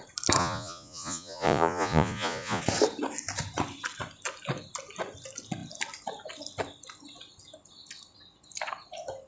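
Wet chewing and lip-smacking of a person eating a mouthful of rice and noodles, picked up close by a clip-on microphone: a dense, irregular run of small wet clicks and smacks.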